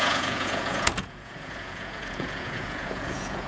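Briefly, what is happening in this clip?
Yanmar inboard marine diesel engine idling steadily, heard loud and close.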